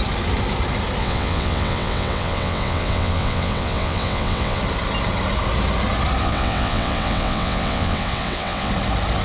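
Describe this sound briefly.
Diesel engines of Caterpillar crawler bulldozers running steadily under load as they push soil.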